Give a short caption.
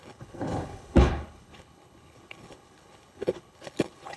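Painting gear handled on a padded table: a canvas set down with a few thumps.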